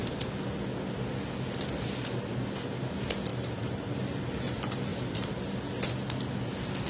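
Computer keyboard being typed on: scattered, irregular key clicks, over a faint steady low hum.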